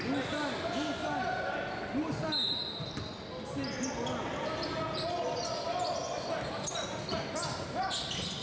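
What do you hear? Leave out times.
Basketball bouncing on a hardwood gym floor during play, with players' voices and chatter echoing in a large hall.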